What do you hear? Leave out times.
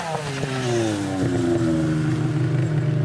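Polaris 800 RMK snowmobile's two-stroke twin with an MBRP aftermarket exhaust, running slowly with a string of short throttle blips.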